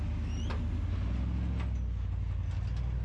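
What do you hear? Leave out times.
Rock-crawling buggy's engine running steadily under load as it climbs a rock ledge.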